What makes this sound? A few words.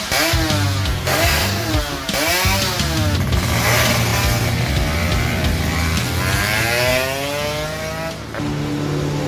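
motorcycle engine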